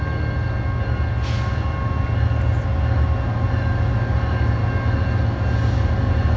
Sound effects > Other mechanisms, engines, machines
BNSF Empty Oil Train 20 mph STEREO
Stereo train recording at the famous Rochelle Railroad Park, Rochelle, IL. This is along empty oil train out of Chicago and heading west. ORTF recording with small diaphragm condensers into Sound Devices Mixpre6.